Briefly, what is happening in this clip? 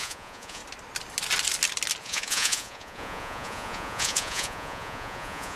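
Thin plastic bag crinkling and rustling in several short bursts as it is handled, with a quieter steady hiss in the background.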